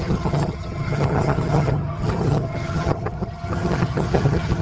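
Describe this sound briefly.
MDmot diesel railcar running along the line.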